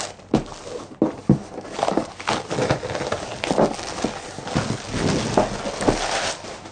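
Plastic shrink-wrap being cut and peeled off a cardboard game box, crinkling and rustling with scattered sharp clicks and taps.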